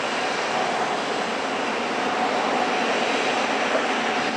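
Boeing 777-300ER's GE90 jet engines at taxi power: a steady rushing hiss with a faint, steady whine.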